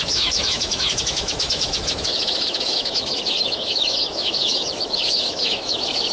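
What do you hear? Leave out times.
Small birds chirping in a dense, continuous chatter of high, rapid calls.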